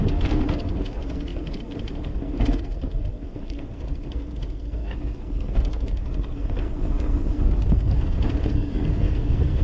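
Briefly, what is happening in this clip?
Mountain bike riding down a rough dirt trail: continuous rattling and clattering of the bike over the ground, with a steady low rumble throughout.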